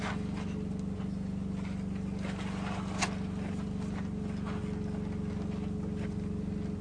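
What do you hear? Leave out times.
A steady motor drone with light clicks and scrapes from hands working a black plastic drain pipe into a rubber coupling and tightening the coupling's clamp. One sharper click comes near the two-thirds mark.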